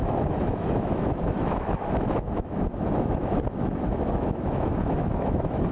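Motorcycle riding at highway speed, heard mostly as heavy, gusting wind buffeting on the microphone, with the bike's engine and road noise underneath.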